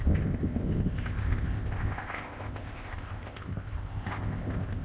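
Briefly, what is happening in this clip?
Focus Jam e-mountain bike descending a gravel forest trail, heard through a GoPro Hero 7: steady wind buffeting the microphone over tyres on loose gravel, with a few sharp clatters from the bike over bumps.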